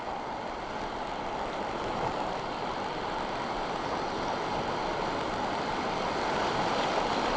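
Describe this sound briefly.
Rushing water of a river rapid, a steady noisy rush that grows gradually louder as the canoe runs into broken whitewater.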